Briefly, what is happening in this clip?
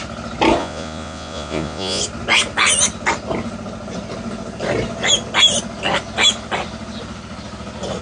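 Young piglet squealing and grunting in short bursts while being castrated.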